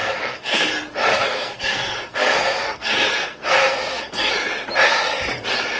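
A person panting hard and rhythmically, a loud breath in or out about every half second, out of breath from climbing a long, steep staircase.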